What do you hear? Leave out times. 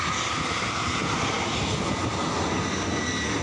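Jet engines of a narrow-body twin-jet airliner rolling along the runway.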